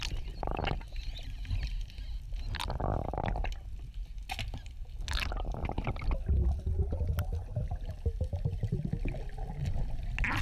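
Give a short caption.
Underwater sound picked up by a camera in its housing: a steady low rumble of moving water with scattered sharp clicks and knocks.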